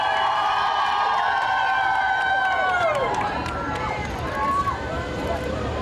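A crowd cheering and screaming in many overlapping high, held voices, dying away about three seconds in, then breaking into mixed chatter.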